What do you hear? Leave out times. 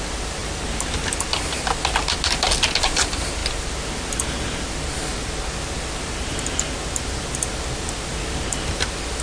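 Computer keyboard being typed on in several short bursts of key clicks, with pauses between them, over a steady low background hum.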